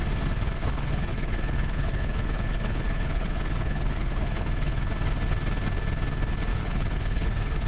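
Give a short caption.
Steady engine drone heard inside the cabin of a small aircraft in flight.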